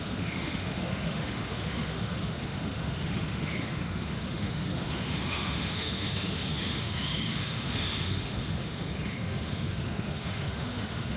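Forest insects droning in a steady, high-pitched, unbroken chorus over a low rumble, with a few faint short chirps now and then.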